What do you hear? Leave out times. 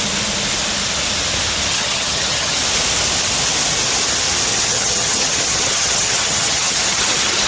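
Small forest waterfall splashing down a rock face into a rocky stream.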